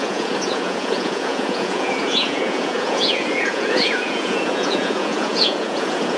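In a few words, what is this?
birds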